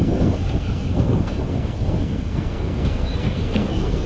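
Wind buffeting the microphone outdoors: a steady low rumble.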